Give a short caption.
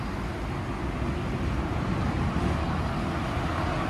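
Steady city-street traffic noise.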